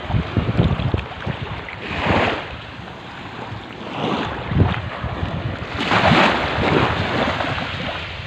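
Small waves washing in over the shallows and onto the sand, rising in three surges, with wind buffeting the microphone.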